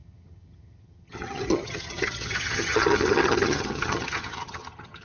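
Boiled soybeans and their cooking water poured from a stainless steel pot into a metal mesh colander: a splashing rush of water with the patter of beans, starting about a second in, swelling, then tailing off near the end.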